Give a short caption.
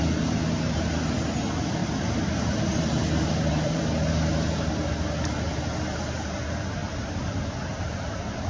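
Steady low engine drone over a continuous wash of traffic noise.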